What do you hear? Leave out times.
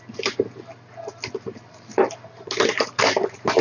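Clear plastic shrink wrap being torn and crinkled off a sealed trading-card box by hand.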